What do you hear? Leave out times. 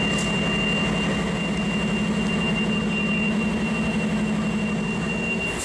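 Amtrak diesel locomotive running steadily at the platform, a constant low drone and hum.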